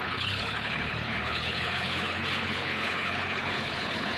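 A vehicle engine running steadily with a low hum, under an even wash of outdoor traffic noise.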